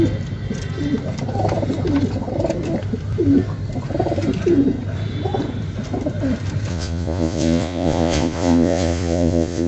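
A flock of domestic pigeons cooing together in a wooden loft, many low overlapping coos without a break, with a few faint light clicks among them.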